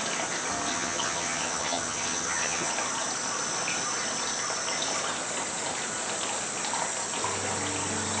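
Steady rush of running water with a high hiss over it. A few low, steady tones come in near the end.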